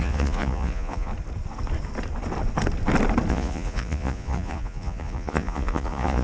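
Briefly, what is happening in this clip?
Specialized Stumpjumper mountain bike descending a rough dirt trail at speed: steady wind rumble on the on-board action-camera microphone, with tyre noise on dirt and frequent clatters and knocks as the bike runs over roots and rocks.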